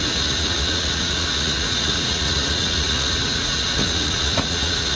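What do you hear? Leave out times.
Passenger train rolling on the rails, a steady rumble with a continuous high-pitched wheel squeal over it and a few scattered clacks from the track.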